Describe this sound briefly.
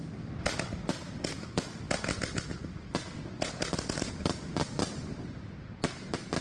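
Aerial fireworks display: many shells bursting in quick, irregular succession.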